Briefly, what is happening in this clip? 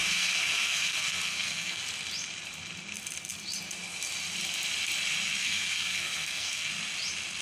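Dosa batter sizzling in ghee on a hot non-stick pan.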